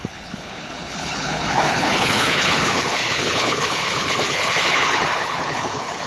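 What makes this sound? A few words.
train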